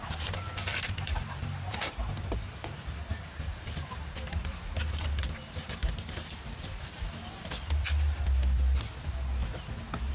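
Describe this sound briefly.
Bamboo poles and strips knocking and clicking together while they are laid and tied by hand into a frame.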